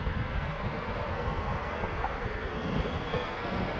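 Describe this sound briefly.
Road traffic on an adjacent street.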